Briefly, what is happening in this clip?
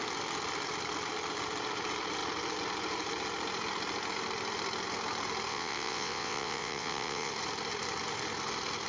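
Turbocharged no-prep drag-racing Cadillac's engine idling steadily.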